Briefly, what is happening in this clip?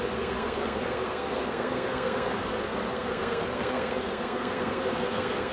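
Many honeybees flying around the entrance of a Langstroth hive, a steady, even hum.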